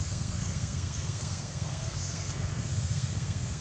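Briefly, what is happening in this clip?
Outdoor ambience: a steady low rumble.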